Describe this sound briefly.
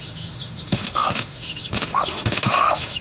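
Newly hatched chicks peeping rapidly and continuously in the nest.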